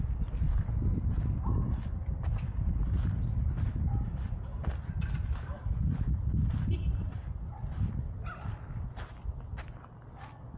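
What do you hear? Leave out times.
Footsteps on a dirt path as a small dog is walked on a leash.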